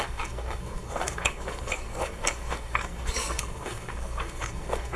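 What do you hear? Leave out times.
Close-miked chewing and biting of sauce-coated fried snacks, with irregular crunches and wet mouth clicks throughout. A steady low hum runs underneath.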